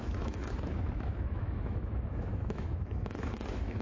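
Large aerial fireworks display: many shell bursts in quick succession, booms and sharp cracks running together into a continuous loud barrage.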